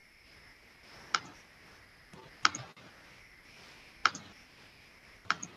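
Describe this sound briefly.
Computer mouse clicking.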